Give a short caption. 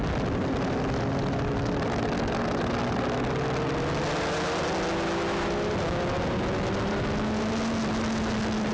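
Onboard sound of a Yamaha MT-09's three-cylinder engine at track pace, its note dropping and rising again several times with throttle and gear changes, under a steady rush of wind on the microphone.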